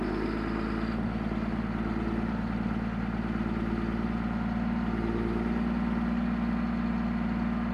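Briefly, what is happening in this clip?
John Deere 7230R tractor's six-cylinder diesel engine running steadily under load, a constant drone heard inside the cab.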